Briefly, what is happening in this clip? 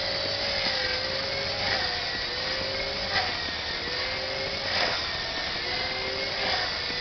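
Electric Align T-Rex 450 SE RC helicopter in flight: a faint, steady motor-and-rotor whine that wavers up and down in pitch, with a few soft ticks along the way.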